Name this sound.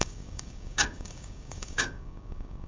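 clock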